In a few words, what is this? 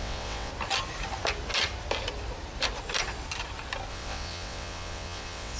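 dipstick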